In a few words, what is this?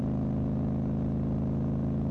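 motorcycle engine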